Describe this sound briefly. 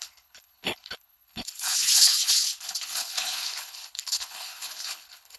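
Plastic zip-top bag crinkling as a measuring cup scoops wheat kernels.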